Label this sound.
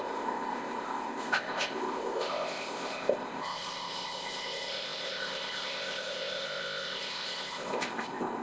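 circular saw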